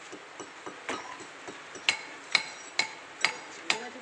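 Steel claw hammers striking an old concrete floor slab to break it up: sharp, ringing metallic strikes, sparse at first, then about two a second. A steady hiss of rain sits behind them.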